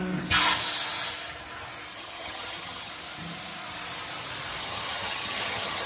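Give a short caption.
Homemade CNC plasma cutter firing and cutting sheet metal.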